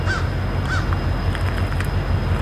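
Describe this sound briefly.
Diesel freight locomotive running under power as an intermodal train approaches, a low rumble that grows steadily louder as it nears.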